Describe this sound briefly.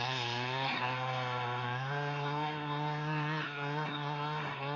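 Stihl FS 220 brushcutter's two-stroke engine running at high revs while its blade cuts dense dry grass; the engine note repeatedly sags under load and picks back up.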